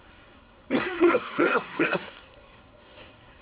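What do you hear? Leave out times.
A man coughing and choking.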